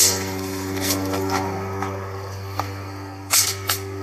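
A single loud shot from an Emperor Arms Cobra 12, a 12-gauge gas-piston semi-auto shotgun, right at the start, ringing out after it. About three and a half seconds in come two sharp clacks, the action being worked by hand.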